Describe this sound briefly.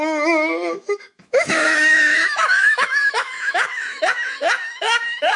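A drawn-out, wavering vocal sound.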